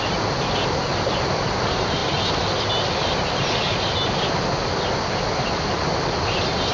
南坑一號橋, 埔里鎮成功里 - Birds and Chicken sounds
early morning, Birdsong, Chicken sounds
Zoom H2n MS+XY